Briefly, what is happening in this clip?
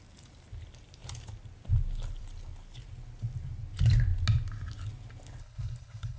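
Clear slime being squeezed and kneaded by hand in a glass dish, with chunks of lipstick and crumbled eyeshadow worked into it: many sticky clicks and pops, and a few louder low thuds.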